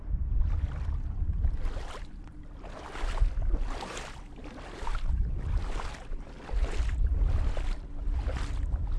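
Gumboot footsteps splashing through shallow floodwater and over wet gravel, a steady walking pace of roughly three steps every two seconds, with a low rumble underneath.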